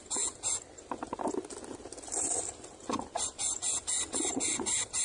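Greater coucal nestlings hissing in a fast, even rhythm of about four short hisses a second, the begging sound of chicks being fed at the nest. The hissing breaks off for about two seconds, where a few soft rustles and clicks of the nest are heard, then starts again.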